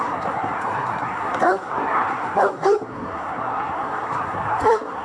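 German shepherd barking four short times, two of them in quick succession about halfway through, over a steady background noise.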